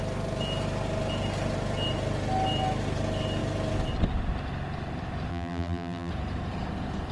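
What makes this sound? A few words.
forklift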